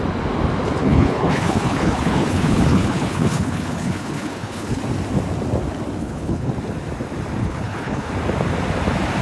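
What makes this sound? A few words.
ocean waves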